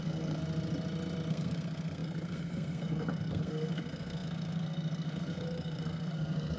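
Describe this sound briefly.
JCB backhoe loader's diesel engine running at low revs.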